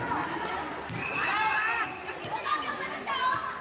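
Players' voices shouting and calling out in a large, echoing sports hall, over background chatter. There is a long, high-pitched call about a second in and a shorter one near the end.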